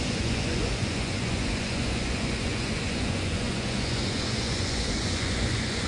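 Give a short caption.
Steady rushing roar of falling water in a rocky gorge.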